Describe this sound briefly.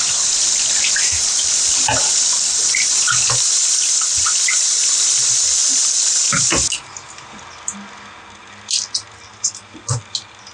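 Water running from a tap into a bowl.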